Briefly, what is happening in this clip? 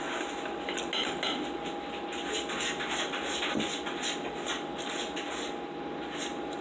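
Knife and forks clinking and scraping on dinner plates as steak and potatoes are cut and picked up.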